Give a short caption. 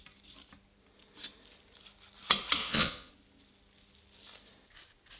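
A spinning wire brush wheel grinds against the rusty ribbed metal body of an antique Peugeot Frères coffee grinder, stripping the rust.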